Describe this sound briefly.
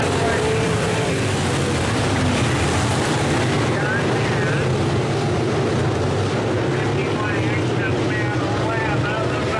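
A pack of IMCA Modified dirt-track race cars' V8 engines running together at racing speed, with their pitch rising and falling as the cars pass and accelerate.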